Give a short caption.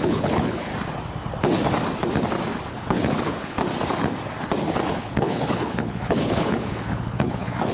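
Starburst firework firing.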